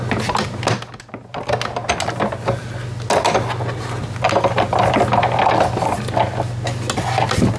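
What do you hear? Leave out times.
Big Shot manual die-cutting machine being hand-cranked, with a plate sandwich and a metal Framelits die pressing through the rollers to cut paper: irregular clicks and crackles.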